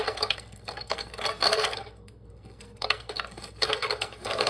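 Diced red potato cubes poured from a bag into a plastic blender jar, clattering in two rapid runs with a pause of about a second between.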